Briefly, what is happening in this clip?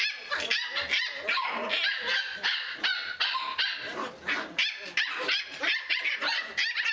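A litter of Pembroke Welsh Corgi puppies barking and yipping over one another without a break, high-pitched and loud.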